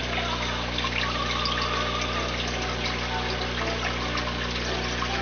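Aquarium filter running: a steady low hum under trickling, splashing water with small scattered drips.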